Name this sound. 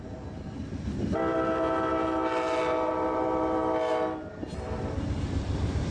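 passenger train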